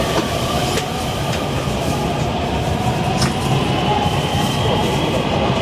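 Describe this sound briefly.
Cabin noise inside an electric train slowing and standing at a station.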